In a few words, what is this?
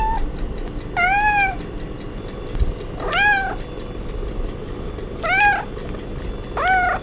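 cat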